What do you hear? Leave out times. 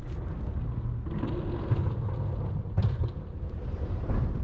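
Wind rumbling on the microphone.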